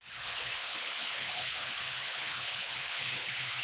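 Steady, even hiss of eggplants and okra grilling on a wire grate over charcoal embers.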